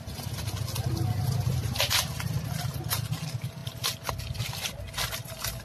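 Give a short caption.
Hands handling a laptop keyboard and plastic parts: a few sharp clicks and taps, scattered irregularly, over a low steady hum.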